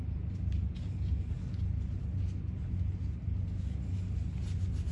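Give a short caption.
Gloved hands wrapping and rubbing fiberglass casting tape over an arm cast.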